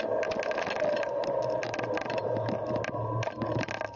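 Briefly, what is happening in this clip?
Dualtron Eagle Pro electric scooter riding down a ribbed concrete ramp: its tyres rumble over the ridges while the scooter rattles, with many sharp clicks and knocks and a steady motor whine throughout.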